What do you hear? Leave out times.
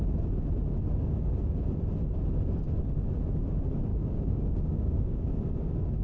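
Airbus A320 cabin noise heard from a passenger seat: the steady, loud, low rush of the jet engines and airflow, unchanging throughout.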